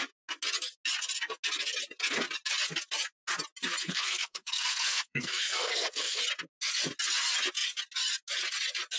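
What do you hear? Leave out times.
Hand tools, hammer and chisel or scraper, chipping old tile adhesive and mortar off a concrete wall: a quick, irregular run of scraping and chipping strokes with short gaps between them, as bits of dried adhesive break away.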